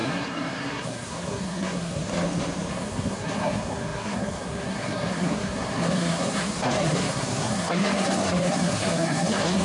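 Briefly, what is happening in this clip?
Vintage Amsterdam two-axle electric tram running slowly over rails and pointwork, its wheels clacking over the joints.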